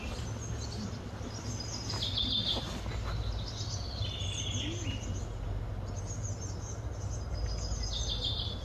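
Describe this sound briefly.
Outdoor ambience of small birds chirping and calling repeatedly in high, short phrases, over a low steady hum.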